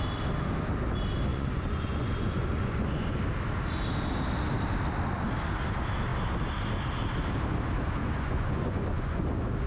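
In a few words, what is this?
road noise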